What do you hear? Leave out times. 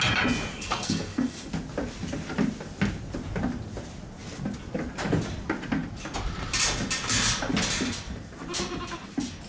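Boer goats in a pen: repeated knocks, rattles and scuffles against metal pen panels.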